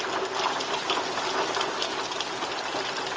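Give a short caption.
Heavy rain falling steadily.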